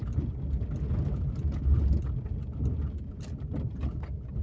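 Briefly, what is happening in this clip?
Car driving on town streets, heard from inside the cabin: a steady low rumble of engine and tyres, dipping slightly in level a few times.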